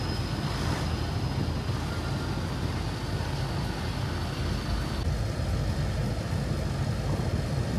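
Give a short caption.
Ferry's engines running with a steady low drone and a faint high whine above it, heard on the open deck.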